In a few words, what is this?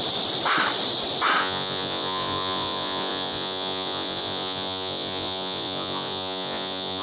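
insects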